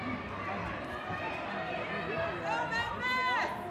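Crowd chatter and shouting voices echoing in a gymnasium, with one loud, drawn-out shout about three seconds in.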